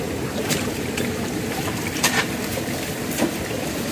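Stream water running among rocks, with several short sharp clicks over it.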